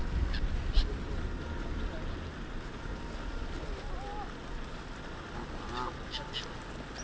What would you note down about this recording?
Birds and cars around the pound